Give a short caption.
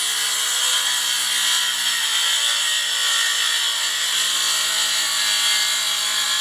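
Handheld circular saw running steadily at full speed as its blade rips lengthwise through a small log, a continuous high motor whine with the sound of the blade cutting wood.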